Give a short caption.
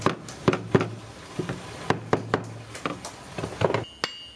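A steady hiss with scattered crackles and clicks, turning to irregular knocks.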